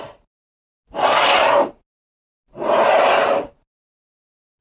sliding glass on wood
Glass slidind on a wooden table.
move, sliding